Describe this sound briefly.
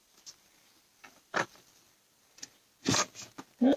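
Scattered clicks and knocks of a phone being handled and repositioned.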